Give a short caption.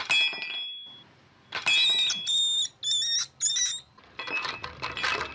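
A trapped rat squealing in repeated shrill, high-pitched bursts.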